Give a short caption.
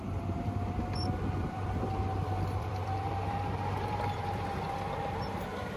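Heavy construction machinery running: a diesel engine's steady drone, with a higher tone above it that wavers up and down.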